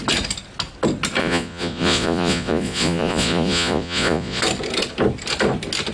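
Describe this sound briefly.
Hand ratchet clicking rapidly as it backs out a rusty 18 mm caliper bracket bolt, in two long runs with a short pause between.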